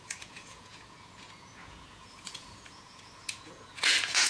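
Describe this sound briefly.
Hand-held plastic pipe cutter snipping through thin blue plastic tubing.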